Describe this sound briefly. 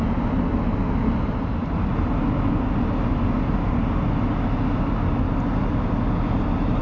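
Steady low diesel drone of a passing Rhine inland cargo vessel, an even rumble that doesn't change.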